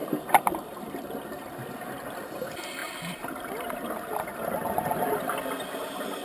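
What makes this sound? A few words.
scuba bubbles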